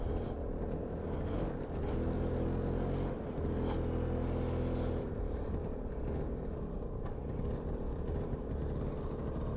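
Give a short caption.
Vintage two-stroke scooter engine running under the rider, its pitch rising and falling several times as the throttle opens and closes.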